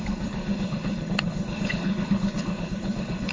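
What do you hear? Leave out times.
Small boat engine running steadily.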